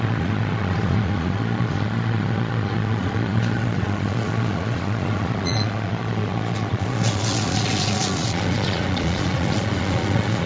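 Karaage chicken pieces frying in a commercial deep fryer: the oil sizzles and bubbles continuously, growing louder for about a second some six and a half seconds in as fresh pieces go into the oil. A steady low hum runs underneath.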